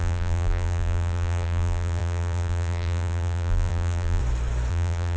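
Room tone with a steady low hum, a faint click just after the start and a soft bump about three and a half seconds in.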